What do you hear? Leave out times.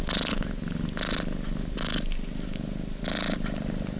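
Domestic cat purring steadily.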